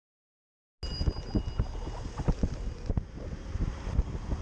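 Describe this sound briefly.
Wind on the microphone and traffic noise from a bicycle ridden through city traffic.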